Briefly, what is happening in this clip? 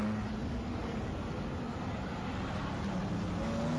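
Sports cars accelerating hard away one after another, their engines revving up through the gears in repeated rising sweeps.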